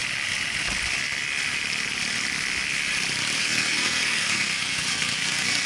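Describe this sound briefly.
Dirt bike engine running steadily under way on a loose gravel road, heard from on the bike.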